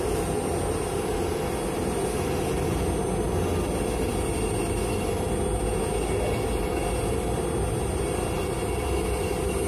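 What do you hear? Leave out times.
High-speed electric milling spindle on a KUKA KR210 robot arm running and cutting into a block: a steady high whine over a broad rushing cutting noise.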